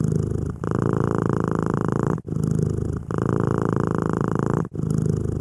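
Cat purring close up, in an even rhythm of breaths about every two and a half seconds, each with a short quieter phase and a longer louder one.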